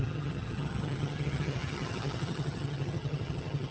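A small motorbike engine running with a fast, even beat, louder from about one and a half seconds in.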